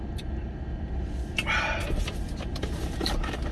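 A man sipping hot kimchi-stew broth from a container, with one breathy exhale about one and a half seconds in, over a low steady rumble.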